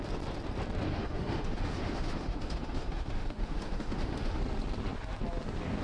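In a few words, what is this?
rocket engine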